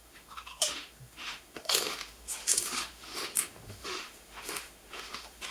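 Tortilla chips being bitten and chewed by several people, irregular crisp crunches coming one after another.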